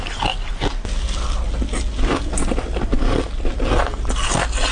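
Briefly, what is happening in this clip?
Frozen milk ice being bitten and chewed close to the microphones: a dense, steady run of loud crunches.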